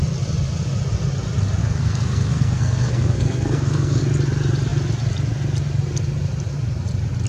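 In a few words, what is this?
engine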